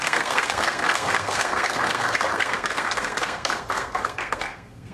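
Congregation applauding, the clapping thinning out and stopping near the end.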